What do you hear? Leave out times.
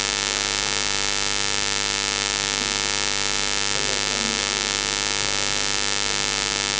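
Steady electrical mains hum and buzz from the public-address sound system, unchanging throughout, with no voice coming through. The loudspeaker setup has a fault.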